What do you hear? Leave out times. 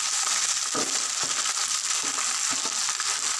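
Sarson ka saag (mustard greens) sizzling in desi ghee in a nonstick frying pan, with a steady hiss.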